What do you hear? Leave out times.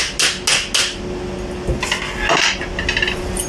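Lever handle of an aluminium door being worked, its latch mechanism clicking.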